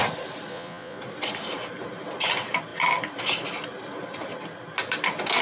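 Plastic clicks and rattles as the drain pump filter of a GE combination washer-dryer is twisted loose and pulled from its housing, with a louder burst near the end as it comes free and leftover water spills out because the drain was not fully emptied.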